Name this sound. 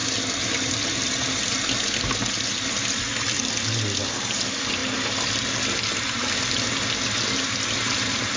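faucet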